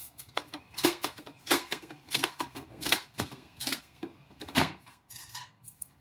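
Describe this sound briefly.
Slide-hammer dent puller hooked to the car's sheet-metal body panel.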